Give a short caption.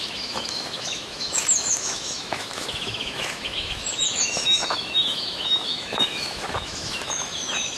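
Spring woodland birdsong: several birds singing at once in a continuous chorus of high chirps and trills, broken by scattered sharp clicks.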